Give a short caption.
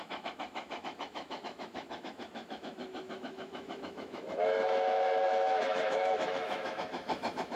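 NZR A class steam locomotive A428 working toward the listener with steady, rhythmic exhaust beats.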